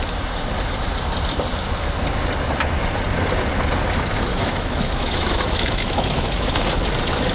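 Car engine and road noise: a steady low rumble, with a few faint clicks.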